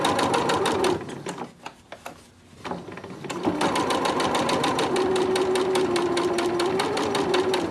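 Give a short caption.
Electric home sewing machine stitching fabric, stopping and starting.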